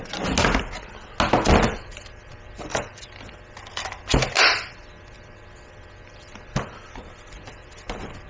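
Hard plastic knocks and clicks as a cordless impact wrench and its lithium-ion battery pack are lifted out of a plastic carrying case and handled, a few separate thunks with quiet between them. The sharpest click, about halfway through, fits the battery pack being latched onto the tool.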